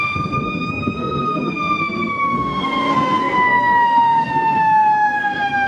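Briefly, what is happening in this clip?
Fire engine siren winding up.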